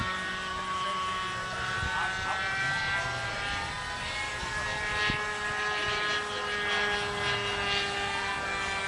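Small single-cylinder 9cc gasoline engine of a radio-controlled model airplane flying overhead, a steady propeller drone at a constant throttle with small shifts in pitch. A single sharp click about five seconds in.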